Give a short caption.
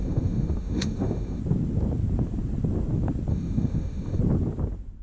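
Wind buffeting the microphone.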